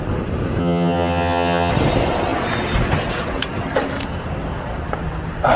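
City street traffic: cars passing with a steady low rumble of engines and tyres, louder for a moment near the end.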